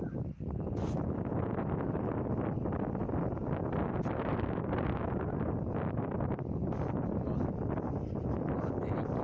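Wind buffeting the phone's microphone in an open field: a loud, steady rush of noise that flickers constantly with the gusts.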